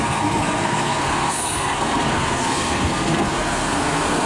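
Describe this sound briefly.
Diesel engine of a Peterbilt 320 side-loader garbage truck running.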